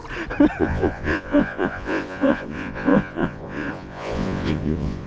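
Short, indistinct voiced calls and exclamations over the wash of water and boat noise, with a steady low hum starting about three seconds in.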